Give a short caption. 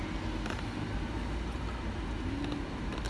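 A steady low rumble with faint scattered clicks and brief, faint voice sounds.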